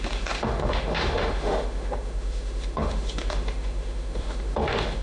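A tarot deck being handled: a quick run of card flicks and snaps in the first couple of seconds, then single sharp taps about three and five seconds in as cards are drawn and laid on the desk.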